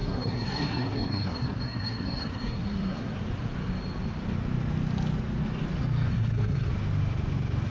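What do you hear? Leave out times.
Busy city street traffic.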